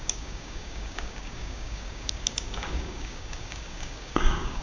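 Computer keyboard typing and mouse clicks: scattered short, sharp clicks.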